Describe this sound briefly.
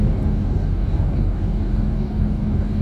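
Jet airliner cabin noise: a steady rush of engine and airflow noise with a constant low hum.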